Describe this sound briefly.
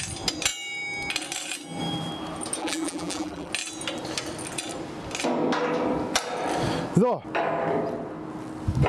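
Steel chain rattling and metal clanking against a steel forklift work basket and the fork carriage as the basket is secured to the forks, with many irregular knocks and clinks.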